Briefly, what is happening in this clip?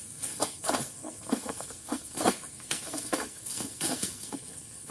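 Long-pole harvesting sickle (egrek) hacking and tearing at an oil palm's frond bases high in the crown: an irregular string of cracks and rustles.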